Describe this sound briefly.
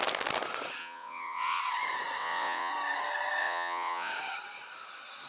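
Tyres squealing on a Ford AU Falcon ute as it slides sideways in a drift, heard from inside the cabin.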